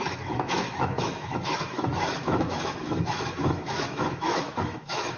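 Scrub plane taking quick, repeated rasping strokes across the face of a rough board, about two to three strokes a second. It is taking heavy cuts to take down the board's convex high spot and flatten the face.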